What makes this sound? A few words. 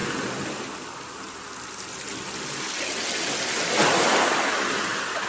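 ocean waves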